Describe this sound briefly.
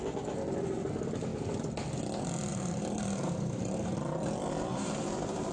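Many motorcycle engines running and revving at close range, loud and overlapping.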